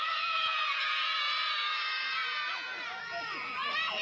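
A crowd of children shouting 'καλησπέρα' ('good evening') together at the top of their voices, many voices held in one long loud shout that tails off near the end.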